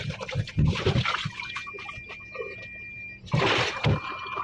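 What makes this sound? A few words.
running water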